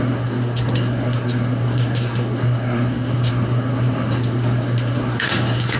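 Plastic spice shaker of Italian seasoning being shaken over raw meat: scattered faint ticks and rattles, then a few louder clicks and knocks near the end. A steady low hum runs underneath.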